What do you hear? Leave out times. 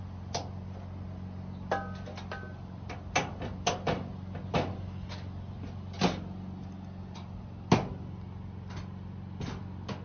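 Scattered knocks and clicks on the sheet-steel cabinet of a gas grill cart as magnetic door catches are fitted, a rubber mallet tapping them into place.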